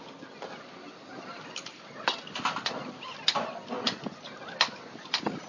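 Crockery and steel dishes clinking as they are washed and handled: a scatter of sharp clinks starting about one and a half seconds in.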